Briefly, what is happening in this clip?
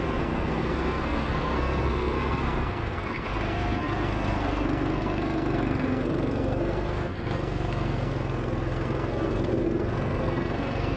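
Go-kart engine running at speed on track, its note rising and falling as the kart accelerates along the straights and eases off into the corners.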